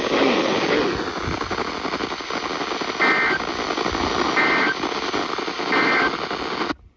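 NOAA weather radio receiving a static-laden alert broadcast, ending with three short warbling data bursts about a second apart: the EAS end-of-message code. The audio then cuts off sharply as the radio mutes.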